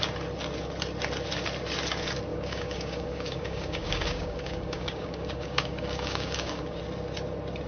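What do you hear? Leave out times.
Poly ribbon loops crinkling and rustling in the hands as they are pulled and fluffed into a bow, with many small irregular crackles and clicks.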